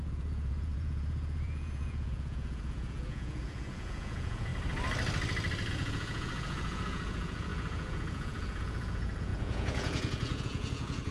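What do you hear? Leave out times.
Motorcycle engine running steadily while riding along a road, with wind rumble on the microphone.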